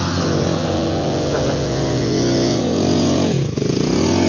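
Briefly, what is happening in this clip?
Dirt bike engine revving hard under load as it climbs a steep dirt trail.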